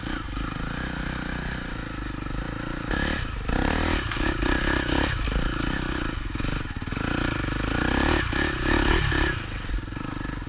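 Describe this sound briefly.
Polaris Predator quad's engine running steadily as it is ridden over rough ground, with frequent knocks and rattles from the bumps.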